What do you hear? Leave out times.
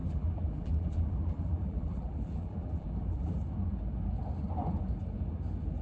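Steady low rumble of an E6 series Shinkansen running at speed, heard inside the passenger cabin.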